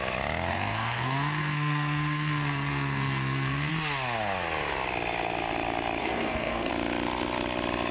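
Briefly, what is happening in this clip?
Homelite chainsaw running at high speed while cutting tree branches.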